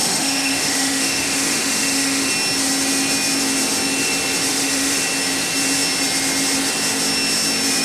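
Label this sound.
CNC machining center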